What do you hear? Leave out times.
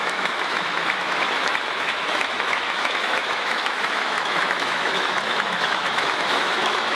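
Concert audience applauding, a dense, even clapping that holds steady without a break.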